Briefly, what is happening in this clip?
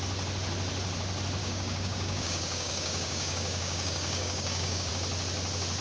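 A crop thresher for paddy, wheat and pulses runs steadily and loud. Its engine's low hum sits under a dense rushing noise from the threshing drum, with crop plants being fed into the drum.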